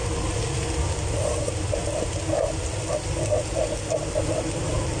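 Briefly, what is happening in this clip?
Cooked rice tipped into a frying pan of scrambled egg and vegetables, sizzling steadily, with light irregular scrapes and taps as the rice is pushed off a steel pot by hand.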